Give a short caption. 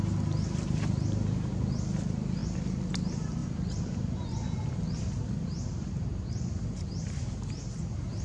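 Forest ambience.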